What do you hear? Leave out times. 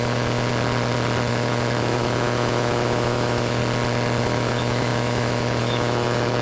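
Steady electric hum.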